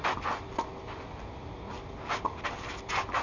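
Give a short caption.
A tennis rally on a clay court: sharp racket-on-ball hits, with players' shoes scuffing and sliding on the clay between shots.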